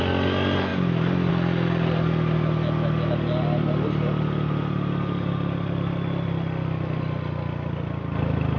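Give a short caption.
1993 Honda Astrea Grand's small four-stroke single-cylinder engine running under way, heard from the rider's seat.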